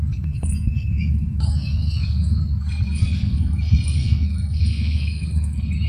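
Many small birds chirping busily in the trees, starting about one and a half seconds in, over a steady low rumble.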